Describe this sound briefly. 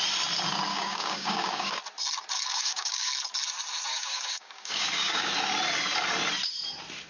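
A power drill with a hole saw cutting a round hole through the wall of a plastic enclosure.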